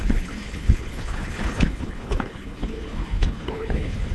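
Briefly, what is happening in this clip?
Mountain bike riding fast down a dirt forest trail: tyre noise and rattling from the bike, with many sharp knocks as it rolls over roots and small drops. Wind rumbles on the microphone.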